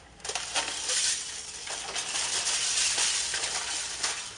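Hydraulic excavator tearing down a building wall: a loud crashing and clattering of breaking and falling debris that starts about half a second in, with many sharp impacts.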